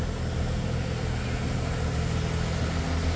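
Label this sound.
train engine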